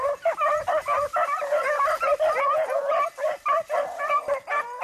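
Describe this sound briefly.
A pack of beagles baying and yelping together, many overlapping calls with no break, as the hounds run a rabbit's trail.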